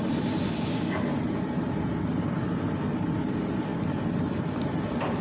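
Steady low roar of a gas stove burner on a high flame under a pot, with a couple of faint knocks of a metal ladle stirring the soup.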